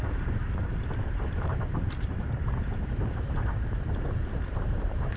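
Wind buffeting the microphone of a camera on a moving bicycle, a steady low rumble. A single short click about five seconds in.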